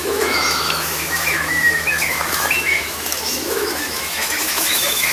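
Several small birds chirping and twittering in short, quick notes, with a lower call twice, over a steady low hum.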